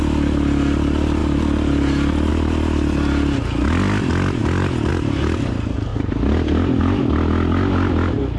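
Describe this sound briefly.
Dirt bike engine running at a fairly steady speed.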